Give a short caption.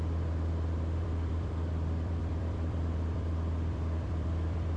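Socata TB9 Tampico's four-cylinder Lycoming piston engine and propeller running steadily in flight, a loud, even drone heard inside the cockpit.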